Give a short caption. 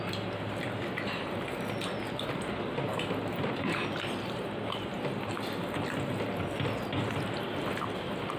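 Eating by hand: soft wet chewing and mouth clicks, and fingers mixing rice and dal on a plate, heard as scattered short clicks and smacks over a steady background hiss.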